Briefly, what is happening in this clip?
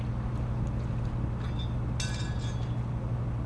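Steady low mechanical hum of an idling engine, unchanging throughout.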